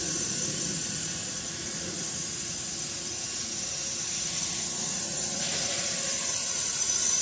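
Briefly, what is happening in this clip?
Electric 450-size RC helicopter in flight: a steady high motor whine over the whoosh of the spinning rotor blades, swelling and easing a little as the helicopter moves about.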